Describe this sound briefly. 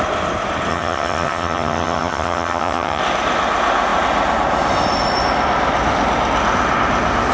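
First Great Western InterCity 125 high-speed train, a Class 43 diesel power car with Mark 3 coaches, rolling slowly along the platform with a steady rumble.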